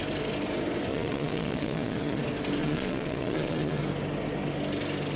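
A steady engine drone holding one pitch, over a constant hiss.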